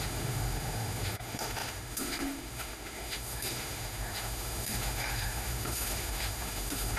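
Sliced button mushrooms sizzling in oil in a metal pan while a metal spoon stirs them, clinking and scraping against the pan several times from about a second in.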